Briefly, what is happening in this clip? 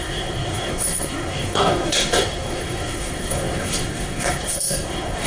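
Metal kitchen utensils clinking.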